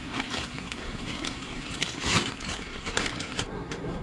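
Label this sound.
boiling pot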